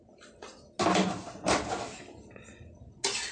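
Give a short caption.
Kitchen utensils being handled: scattered sharp knocks and clatters.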